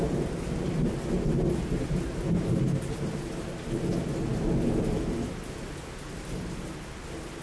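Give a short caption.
A long peal of thunder over steady rain.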